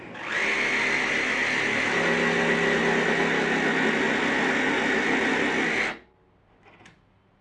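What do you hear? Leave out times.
Plywood parts of a jigsaw cutting jig knocked, slid and clicked into place, a run of scattered knocks.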